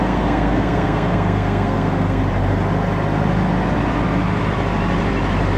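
Tractor engine running steadily at an even speed while towing a chicken-litter cruster.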